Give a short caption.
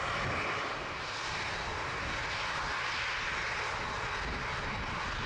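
ATR turboprop airliner's engines running at takeoff power: a loud, steady engine noise.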